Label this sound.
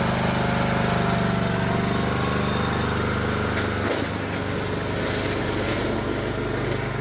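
lawn tractor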